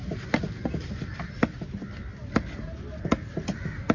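Large knife chopping yellow dotted trevally on a wooden log chopping block: sharp, irregular knocks, about seven in four seconds.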